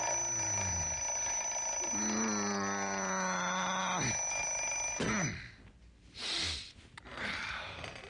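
An alarm clock ringing steadily for about five seconds. A drawn-out, falling groan sounds over it partway through, and a sharp click cuts the ringing off. A few faint breathy sounds follow.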